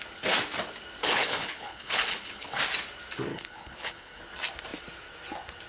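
Knife cutting and hide being peeled from a hanging wild hog carcass during skinning: a string of short scraping strokes, a little faster than one a second.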